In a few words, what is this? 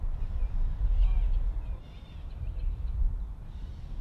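bird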